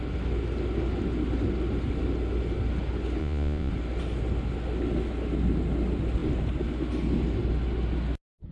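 A yacht's engine running with a steady drone and a strong low hum. It cuts off abruptly near the end, and gusty wind noise follows.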